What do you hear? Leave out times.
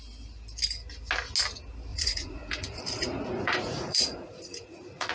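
Small rusty nuts and bolts clicking irregularly against a magnet on a wooden stick and against each other as it is poked through a pile of fine plasterer's sand, with a light gritty scraping.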